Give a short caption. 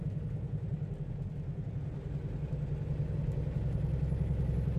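Semi-truck's diesel engine heard from inside the cab, running steadily while driving.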